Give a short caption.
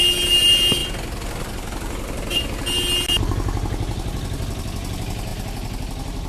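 Vehicle horn honking: two long blasts.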